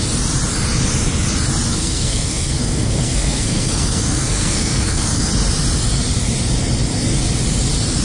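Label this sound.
spray gun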